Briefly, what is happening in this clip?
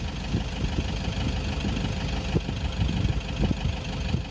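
Vehicle engine idling with a steady low hum.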